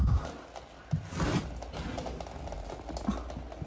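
A short low thump at the start, then a brief rustle about one and a half seconds in and a few faint knocks.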